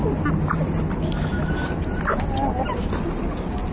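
A flock of chickens, hens and young birds, clucking faintly while feeding, with a few short scattered calls, the sharpest a little after two seconds in.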